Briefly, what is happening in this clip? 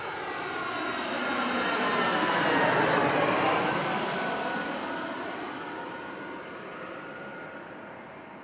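Twin-engine jet airliner passing low overhead with its landing gear down.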